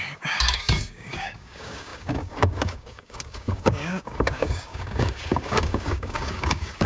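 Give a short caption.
Carpeted trunk side trim liner of a Dodge Challenger being pulled back and worked loose by hand: rustling and scraping, with many knocks and thunks against the body panels.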